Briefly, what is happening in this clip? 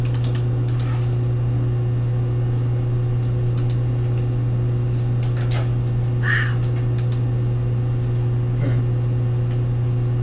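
Scattered, irregular key clicks of someone typing on a computer keyboard while searching for a link, over a steady low hum.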